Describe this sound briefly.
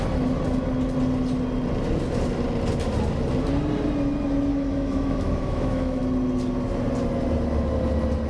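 Karosa Citybus engine and drivetrain heard from inside the passenger cabin.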